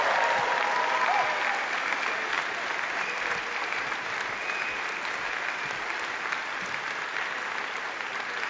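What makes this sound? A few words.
crowd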